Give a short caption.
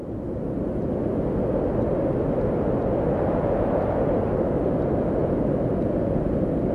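A quiet, steady low rumbling noise.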